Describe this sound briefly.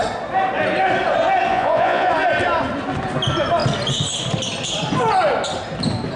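Handball play on a wooden indoor court: the ball bouncing, shoes squeaking and players calling out, echoing around a large sports hall.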